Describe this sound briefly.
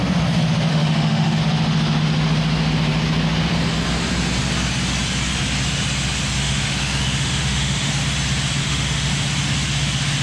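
Vapor blasting rig running on a concrete floor: a loud, steady hiss of high-pressure air, water and abrasive.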